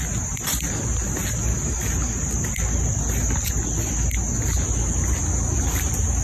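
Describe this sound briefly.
Steady, high-pitched insect chorus droning without a break, with scattered light clicks and footsteps from someone walking on concrete.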